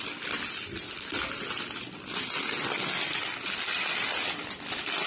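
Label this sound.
wrapping paper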